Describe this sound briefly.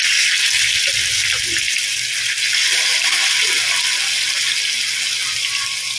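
Tofu frying in hot oil in a nonstick pan, sizzling.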